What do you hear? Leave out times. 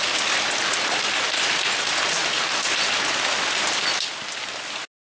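Steady rain falling on garden leaves and flowers: an even hiss with many small drop ticks.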